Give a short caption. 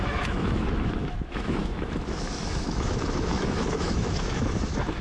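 Wind buffeting the microphone over the rumble of knobby tyres rolling down a dirt and gravel trail on a Bowhead Reach adaptive mountain bike, with occasional sharp clacks from stones and the bike.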